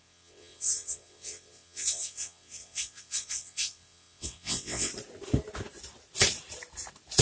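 Scattered small clicks and rustles of hands fiddling with a pen and a small object close to the microphone, with a heavier thump near the end.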